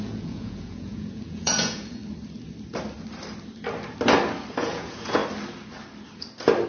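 Steel spatula clinking and scraping against a black iron kadai as the vegetables are turned: a series of irregular knocks and scrapes, the loudest near the end.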